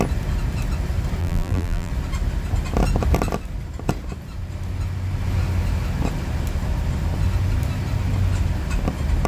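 Moving road vehicle heard from inside: a steady low engine and road rumble, with scattered clicks and knocks of rattling and a quick cluster of them about three seconds in.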